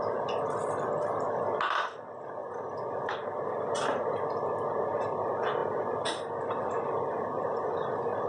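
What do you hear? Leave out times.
A metal serving utensil scraping and clinking against a stainless steel pan while stirring a thick chicken stew.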